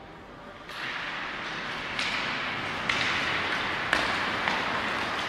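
Ice hockey play on a rink: skate blades hissing and scraping on the ice, starting about half a second in, with several sharp clacks of sticks and puck.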